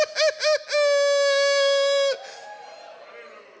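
A man laughing in a high falsetto: four quick "ha" bursts, then one long held note of about a second and a half, trailing off after it.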